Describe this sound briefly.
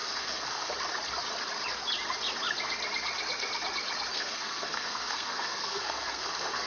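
Water rushing and splashing over rocks in a stream, a steady hiss, with songbirds calling over it throughout.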